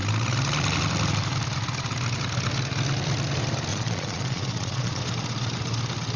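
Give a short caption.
Seven-cylinder 800 cc radial engine of a giant-scale RC Stearman PT-17 biplane running at low revs while taxiing, with propeller noise.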